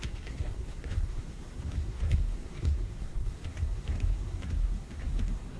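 Typing on a computer keyboard: irregular single keystrokes, about two a second, over a low steady hum.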